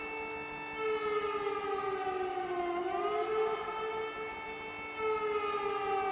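Air-raid (civil defence) siren wailing, a warning of attack from the sky: its pitch rises quickly a little after two and a half seconds in, then sinks slowly, over a steady lower tone.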